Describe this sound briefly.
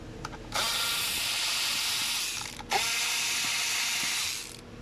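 Power ratchet with an 8 mm socket on an extension, spinning out intake manifold bolts.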